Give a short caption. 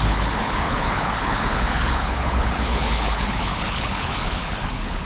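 Downtown street traffic: a steady rumble of cars on the road alongside.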